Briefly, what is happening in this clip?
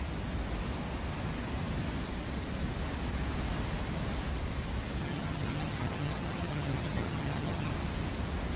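Waterfall rushing steadily: a dense, even wash of falling water, heaviest in the low end.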